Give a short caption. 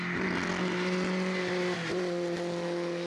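Škoda 130 RS race car's four-cylinder engine held at high revs through the corners, its note stepping up and down several times with gear changes and throttle.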